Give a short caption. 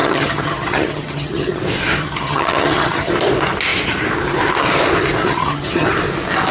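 Hands crushing and crumbling blocks of reformed gym chalk in a bed of loose chalk powder.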